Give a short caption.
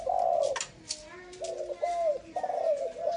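Spotted dove cooing in repeated phrases of short, low notes, with brief pauses between phrases.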